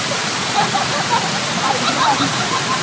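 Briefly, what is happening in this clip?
Steady rushing and splashing of a fountain: many small water jets and wall cascades falling into a shallow pool.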